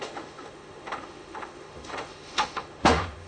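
A door being handled: a string of sharp clicks and knocks from the handle and latch, the loudest a knock about three seconds in.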